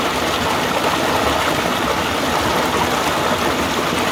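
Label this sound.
river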